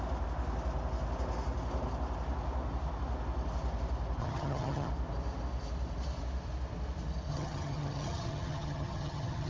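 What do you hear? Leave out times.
Double-stack container freight train passing, led by a CSX diesel locomotive and several Union Pacific diesel locomotives.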